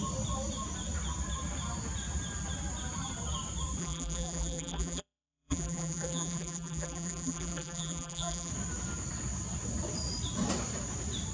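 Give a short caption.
Outdoor ambience.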